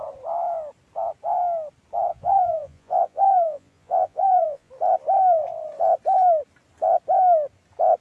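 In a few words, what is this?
dove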